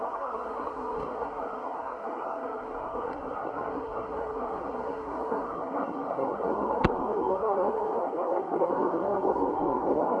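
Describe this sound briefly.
Icom IC-7600 receiving 40 m band noise in CW mode: steady shortwave static heard through its narrow 1.2 kHz CW filter.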